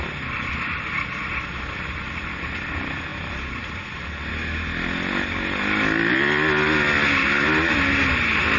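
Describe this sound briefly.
Dirt bike engine under way, revving up and down as the bike rides.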